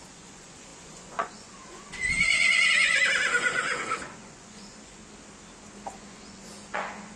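Horse whinnying once, about two seconds in: a loud, quavering call of about two seconds that falls in pitch toward its end. A short sharp knock comes before it and another near the end.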